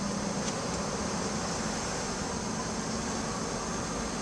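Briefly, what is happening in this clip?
Steady cabin noise inside a Boeing 757 on the ground: jet engines idling and cabin air-conditioning running, with a faint high whine.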